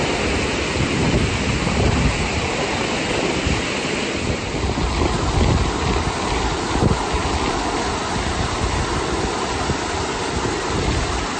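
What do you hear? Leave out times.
A rain-swollen stream rushing over a low weir and through rapids in a steady wash of water noise, with wind buffeting the microphone in uneven low rumbles.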